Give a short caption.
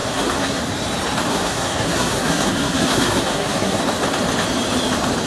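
Double-stack intermodal freight train rolling past, its container cars' steel wheels giving a steady rumble on the rails with scattered clicks as they cross rail joints.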